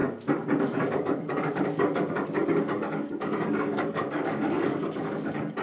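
Hand-pushed locomotive turntable turning under a small saddle-tank engine, with rapid clicking and clatter over a steady low mechanical hum.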